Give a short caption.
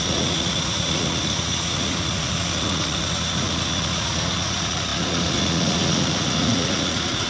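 Diesel engine of a backhoe loader running steadily as it moves and carries a steel column on its front forks.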